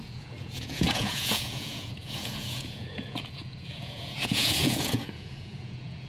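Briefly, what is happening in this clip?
Comic books being handled and slid into a cardboard box and bins: paper rustling and scraping in two longer stretches.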